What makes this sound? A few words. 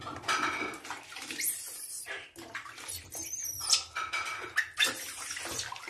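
water splashing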